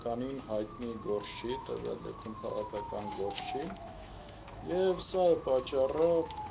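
A man speaking Armenian close to the microphones, in phrases with short pauses. A faint single tone slides slowly downward in pitch beneath his voice.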